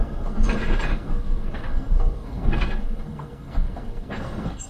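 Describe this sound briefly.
Inside a MAN Lion's City hybrid city bus on the move: low rumble with irregular rattles and clicks from the bodywork and fittings.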